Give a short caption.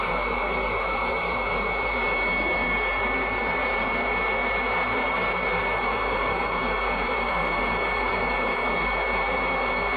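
Hot air rework gun blowing steadily on a circuit board to melt solder: a faint, even rushing hiss with a constant high whine from its fan.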